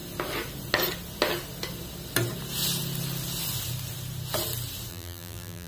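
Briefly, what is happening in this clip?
A metal spoon tapping and scraping on a wooden cutting board and the rim of a metal wok as chopped chilli and garlic are pushed in.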